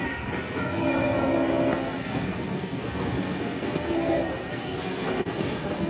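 Passenger train running at speed, heard through an open carriage window: steady rumble and clatter of the wheels on the rails.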